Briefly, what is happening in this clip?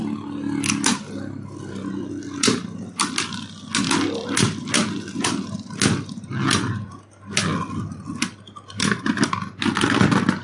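Two Beyblade tops, a Beyblade Burst top on a Reboot driver and a Metal Fight top on a Final Drive, whirring as they spin on a plastic stadium floor and clashing with sharp clacks.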